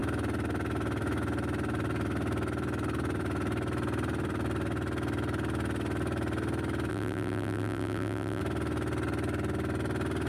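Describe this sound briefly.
Engine of a motorized outrigger fishing boat (bangka) running steadily under way, a constant drone with no change in speed.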